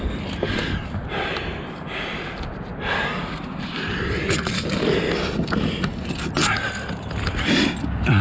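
Climber breathing hard while jamming up a granite crack, with hands and shoes scraping on the rock and a few knocks. The loudest moment is a short grunt falling in pitch near the end.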